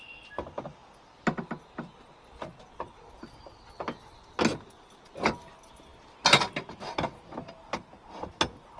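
Steel tube sleeve being slid along a steel harness bar and worked into place: irregular metal clinks and knocks, with a brief squeak at the start.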